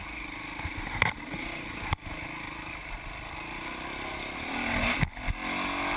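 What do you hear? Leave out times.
Dirt bike engine being ridden hard, revving up and down as the throttle is opened and closed, with a few sharp knocks over the rough trail.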